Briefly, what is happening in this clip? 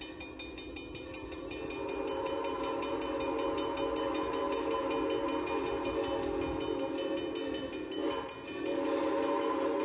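A steam locomotive's chime whistle sounds two long, chord-like blasts.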